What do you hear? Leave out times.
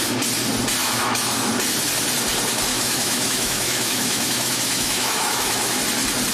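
A loud, steady hiss over a low, engine-like hum.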